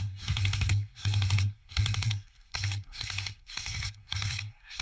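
Airsoft electric rifle firing in a string of short full-auto bursts, each a rapid run of clicks over the whine of the gearbox motor, with brief pauses between bursts.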